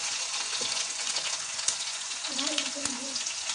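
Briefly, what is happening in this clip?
Mustard and cumin seeds popping in hot oil in a small pan, with scattered sharp clicks.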